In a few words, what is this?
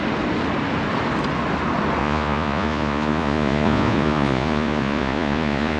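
traffic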